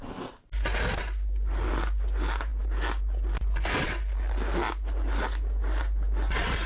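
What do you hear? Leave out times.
Close-up crunching bites into soft ice and freezer frost, with crisp, irregular crunches and scrapes.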